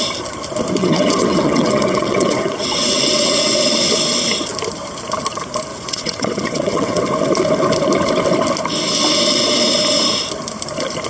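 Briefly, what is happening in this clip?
Scuba diver breathing through an open-circuit regulator underwater.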